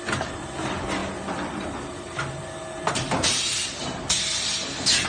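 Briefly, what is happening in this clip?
Two-cavity extrusion blow moulding machine for 500 ml bottles cycling.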